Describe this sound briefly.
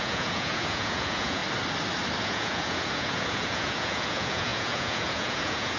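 A rain-swollen waterfall with a heavy flow of water falling and rushing over rocks, steady and loud.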